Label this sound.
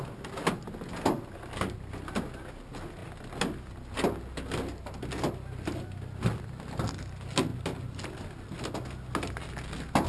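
geese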